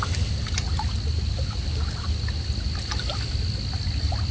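Small ripples lapping and dripping at the water's edge in scattered faint ticks, over a steady low wind rumble on the microphone and a thin steady high-pitched tone.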